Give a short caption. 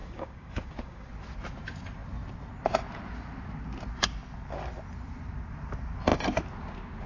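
Metal brake parts and hand tools clinking and knocking while a car's front brake caliper and pads are worked on, over a low steady hum.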